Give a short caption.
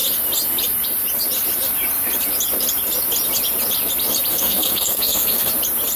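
Rapid high chirping calls, coming in runs with short pauses, over a steady high-pitched insect hiss.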